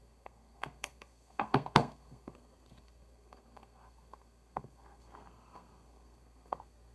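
Scattered small clicks and knocks of a USB cable and plug being handled and pushed into a smartphone's USB-C port and a power bank's USB port on a tabletop: a cluster of clicks between a half and one and a half seconds in, then a few single clicks.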